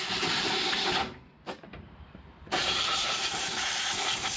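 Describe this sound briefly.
Pressurised spray hissing in repeated bursts as a differential housing is blasted clean, with brake cleaner and compressed air. There is one short burst.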